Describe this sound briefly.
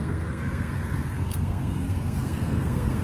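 Steady drone of highway traffic, with the low engine hum of passing vehicles.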